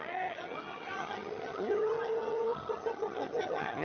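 Male commentators' voices exclaiming with wordless reactions, among them one long held exclamation about two seconds in.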